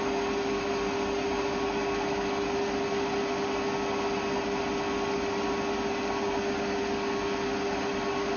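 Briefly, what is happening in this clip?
Metal lathe running steadily at about 700 RPM while a turning tool cuts a workpiece held off-centre in the chuck: an even drone with a cutting hiss. The speed is held down because the offset jaws and workpiece leave the chuck out of balance.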